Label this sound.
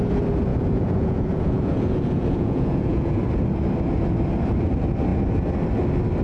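motorcycle engine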